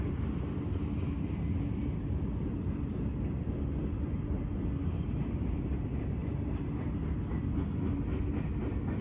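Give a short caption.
Freight train cars rolling past at a grade crossing: a steady loud rumble of wheels on rail, with a continuous run of clicks as the wheels pass over rail joints.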